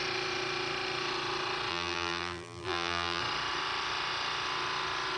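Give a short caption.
Dental lab cast grinder (model trimmer) running with water flowing over its wheel, grinding down the edges of hardened dental stone models: a steady, loud grinding over a motor hum.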